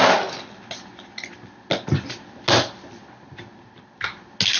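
A few sharp clicks and taps of trading cards being handled, the loudest just after the start and about two and a half seconds later, then crinkling of a card pack wrapper beginning near the end.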